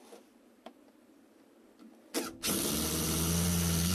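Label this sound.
impact driver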